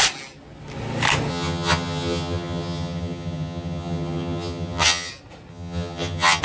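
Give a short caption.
Plastic toy guns giving a string of sharp snaps and clacks.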